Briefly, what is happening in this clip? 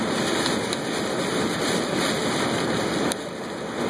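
Steady rush of tyres on a rain-soaked road, heard from inside a moving car in heavy rain.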